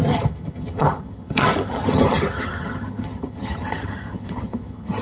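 Two sharp knocks of a cardboard shipping box handled against a tabletop, about half a second apart, then hands rustling and scraping over the cardboard.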